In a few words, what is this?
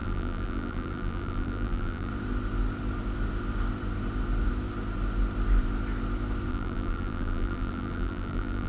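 hum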